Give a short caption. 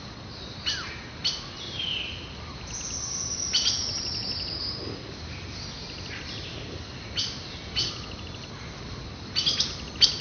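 Wild birds calling.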